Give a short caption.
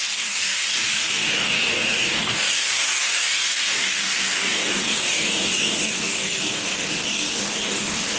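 GWR Modified Hall 4-6-0 steam locomotive No. 6990 venting steam with a steady, loud hiss.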